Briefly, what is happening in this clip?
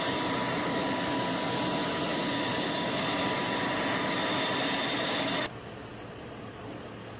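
Loud, steady turbine noise of Navy MH-60 Seahawk helicopters running.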